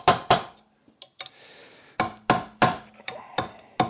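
Hammer blows on metal with a short ring after each: three quick strikes, a pause of over a second, then a run of about six strikes at roughly three a second. The hammering is knocking at a stuck fastening to break it loose.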